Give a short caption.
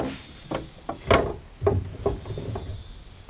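Irregular knocks and clunks from handling the homemade boat's rudder and upright steering post.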